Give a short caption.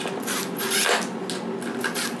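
Irregular sharp clicks and short clattering clusters of small metal hardware and a cordless drill-driver at work, as Rafix connector pins are fitted into melamine bed rails.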